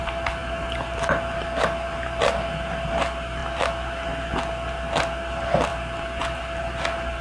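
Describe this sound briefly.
Close-miked eating of bean sprout and carrot porridge: chewing and small mouth sounds.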